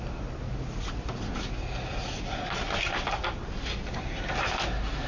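Soft rustling and a few light taps of a paper booklet being handled and its pages turned.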